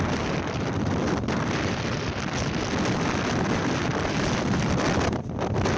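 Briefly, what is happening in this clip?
Strong wind buffeting the camera microphone.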